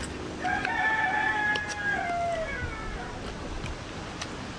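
A rooster crowing once: a single drawn-out call of about two seconds that drops in pitch as it ends.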